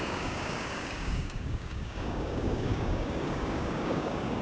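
Ocean surf washing up a sand beach, with wind buffeting the microphone. The wash eases for a moment about one and a half seconds in, then builds again.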